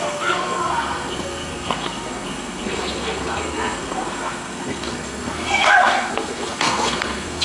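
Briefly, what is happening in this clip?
A female tennis player's loud shrieks as she strikes the ball, each one falling in pitch.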